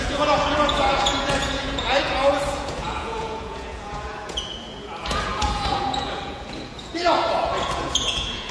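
Handball match in an echoing sports hall: players calling out to each other, with the ball bouncing on the wooden floor in scattered sharp thuds.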